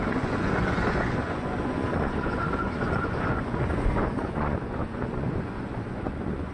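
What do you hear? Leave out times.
Wind buffeting the microphone while riding through street traffic, a steady rumbling noise with a faint whine now and then.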